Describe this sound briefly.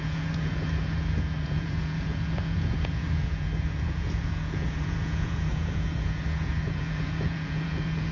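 Boat engine running steadily under way, a constant low drone, with wind buffeting the microphone.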